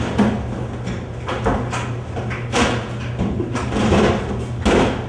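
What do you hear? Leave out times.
Irregular thuds, knocks and scrapes of a body and shoes bumping against a washing machine's cabinet and the floor while someone struggles.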